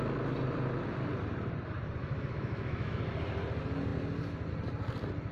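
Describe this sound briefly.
Motorcycle engine running as the bike rides along a street, over a steady rush of road and wind noise.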